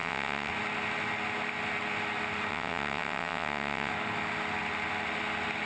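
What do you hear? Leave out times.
Gyrocopter engine and pusher propeller running steadily in cruise flight, with a constant rush of airstream noise over the open cockpit.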